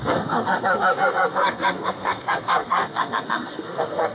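Greylag geese honking in a rapid series of short calls, about four or five a second, that stop just before the end.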